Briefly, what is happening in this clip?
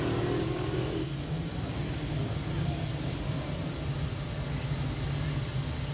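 Dirt-track sportsman modified race cars running at speed, their V8 engines droning steadily.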